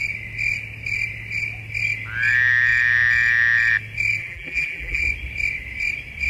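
A small animal chirping steadily, about two chirps a second. About two seconds in comes one drawn-out high note with several overtones, lasting under two seconds.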